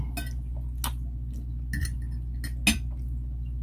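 A metal fork clinking and scraping against a ceramic dinner plate: about five sharp clinks spread over three seconds. A brief low sound falling in pitch comes right at the start and is the loudest moment.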